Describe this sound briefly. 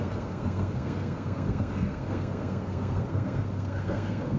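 Heavy construction machinery running: a steady low engine drone with a few sharp knocks and clanks now and then.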